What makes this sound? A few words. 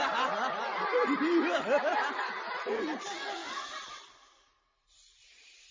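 laughter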